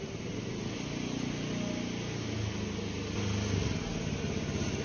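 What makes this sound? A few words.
motorcycle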